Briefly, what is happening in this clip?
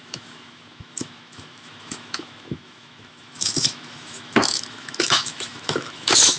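A cardboard model-horse box with a plastic window being handled and pulled open: scattered scrapes, rustles and knocks.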